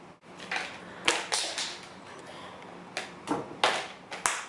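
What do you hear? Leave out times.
Plastic tray of markers knocking and clattering against a baby's plastic high-chair tray as he grabs and tips it: a scatter of short, sharp clicks and knocks, several in quick succession.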